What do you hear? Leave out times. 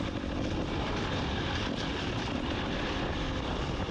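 KTM EXC 300 TBI two-stroke enduro engine running on a trail ride, its pitch rising and falling as the throttle is worked.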